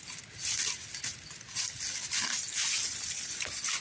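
A knife blade working through grass and soil at the base of a small mushroom: faint rustling and scraping with about three light clicks.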